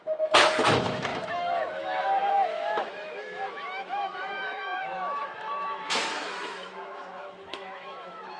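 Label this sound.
starting gate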